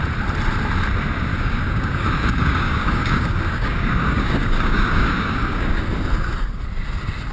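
Snowboard sliding fast over groomed snow with wind rushing on the camera microphone: a steady hiss and rumble that eases slightly near the end.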